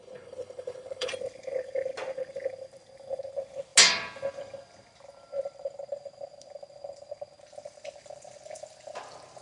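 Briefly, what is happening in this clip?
Water poured into a container, with a tone that slowly rises as it fills.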